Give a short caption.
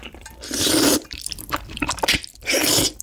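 Close-miked eating sounds.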